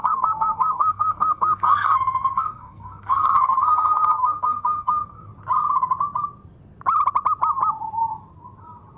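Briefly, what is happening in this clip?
Zebra dove (perkutut) cooing.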